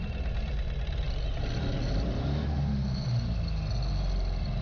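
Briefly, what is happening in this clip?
Ural sidecar motorcycle's air-cooled flat-twin engine running steadily under way.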